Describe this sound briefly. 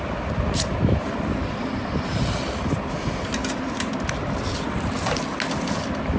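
Steady low background rumble with a faint hum, broken by scattered light clicks and knocks.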